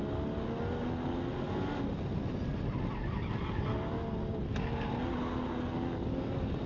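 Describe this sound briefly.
Porsche sports car engine pulling hard at high revs, its pitch climbing and dropping again and again as the car accelerates and brakes between cones. Tires squeal in short bursts through the hard corners.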